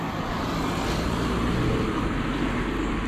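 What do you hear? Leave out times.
A car passing close by.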